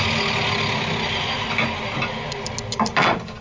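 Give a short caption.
Ryobi table saw blade coasting down after being switched off.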